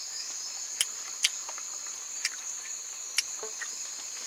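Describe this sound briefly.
Chorus of night insects: a steady high-pitched chirring with bouts of fast pulsing trills repeating on top.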